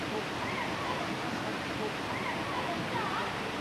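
A steady rushing wash of noise, like running water, with faint distant voices over it.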